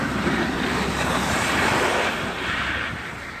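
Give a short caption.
Wind buffeting the phone's microphone and snow hissing and scraping under the rider sliding down a packed piste, swelling in three long surges and easing between them.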